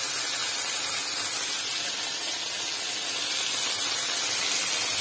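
Marinated chicken-breast skewers with onion and tomato frying in hot oil in a frying pan: a steady sizzle.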